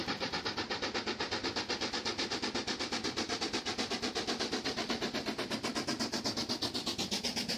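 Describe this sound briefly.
LMS Black 5 steam locomotive working a passenger train, a rapid run of exhaust beats growing steadily louder as the train draws nearer.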